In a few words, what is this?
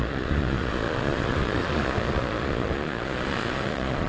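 ocean surf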